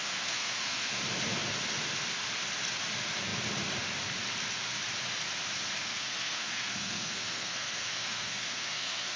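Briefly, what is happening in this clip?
Heavy rain pouring steadily in a thunderstorm.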